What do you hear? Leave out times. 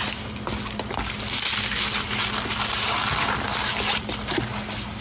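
Crinkling of the thin plastic bags of diamond-painting drills and rustling of a paper sheet being handled, with a few small sharp clicks.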